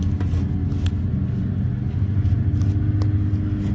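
A steady low motor-like hum with a held tone, starting abruptly, with scattered light clicks over it.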